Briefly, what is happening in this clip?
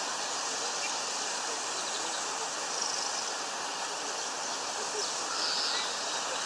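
Steady outdoor hiss with faint, short, high bird chirps scattered throughout. A few sharp clicks stand out.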